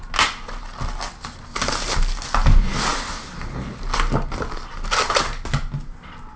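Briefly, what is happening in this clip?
A hockey card box being torn open by hand and its packs taken out and stacked: irregular crinkling, tearing and rustling of packaging, with a few sharp knocks.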